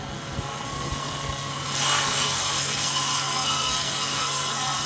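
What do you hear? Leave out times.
Table saw running with a steady motor hum while its circular blade rips through a long wooden slab.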